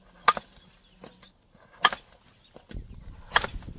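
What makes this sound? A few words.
softball bat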